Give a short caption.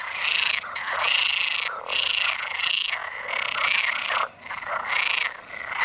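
A chorus of Iberian water frogs (Perez's frogs) croaking, with many rasping calls overlapping and repeating without a break.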